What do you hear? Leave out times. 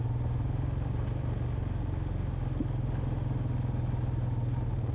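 Honda Recon 250 ATV's single-cylinder four-stroke engine running steadily along a rough dirt trail.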